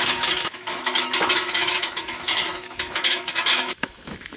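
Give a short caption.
Metal hand truck rattling and clattering as it is wheeled over gravel.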